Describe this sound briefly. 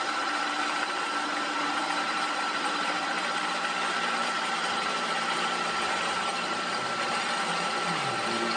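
Milling machine running an end mill in a shallow side cut along a bent steel flat-bar lathe dog: a steady machine whine with one constant high tone.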